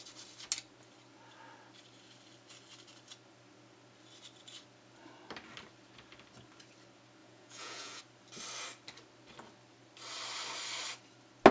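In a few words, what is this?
toothbrush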